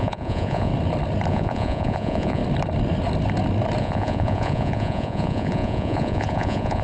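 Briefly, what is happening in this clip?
Steady loud rumble of a mountain bike riding over a dirt road, picked up by a camera mounted on the bike: tyre and frame noise mixed with wind on the microphone.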